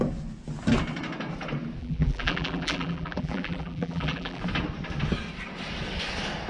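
Footsteps knocking on the wooden treads of a fire tower's steel-framed stairway while going down, over a steady low rumble of wind buffeting the microphone.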